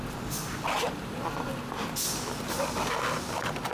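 Handling noise of wiring being tucked into the plastic frame of a car's cooling fan assembly: irregular rustles and scrapes of wire on plastic, then a few sharp clicks near the end, the loudest about three and a half seconds in.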